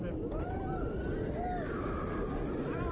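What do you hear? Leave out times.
Launched steel roller coaster train rumbling along its track and up a vertical spike, with wind on the microphone. Riders' voices cry out and exclaim over the rumble.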